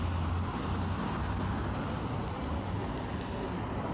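Steady road traffic noise with a low engine hum.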